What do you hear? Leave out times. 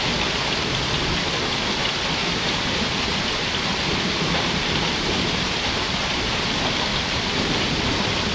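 Steady rain falling.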